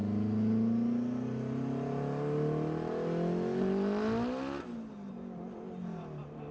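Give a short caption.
Built, turbocharged Honda K20 four-cylinder heard from inside the Civic's cabin while accelerating hard. The engine note climbs steadily in pitch through each gear and drops sharply at each shift, several pulls in a row.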